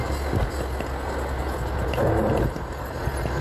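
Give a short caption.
Steady low drone of a vehicle travelling at speed, engine and road noise mixed with wind rush.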